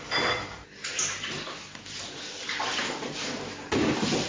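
Soft kitchen handling noises of hands on a mint dough ball in a clay bowl, then a short rustling burst about four seconds in as dry meal is sprinkled by hand onto a clay griddle.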